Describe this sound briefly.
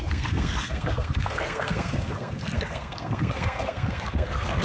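Small waves lapping and trickling among shoreline rocks, with an uneven low rumble of wind on the phone's microphone.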